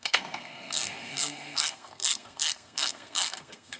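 Ratchet clicking in quick back-and-forth strokes, about ten of them at roughly two and a half a second, as a spark plug is run down into the Husqvarna 445 chainsaw's cylinder head.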